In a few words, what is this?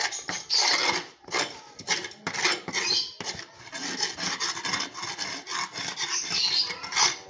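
scraper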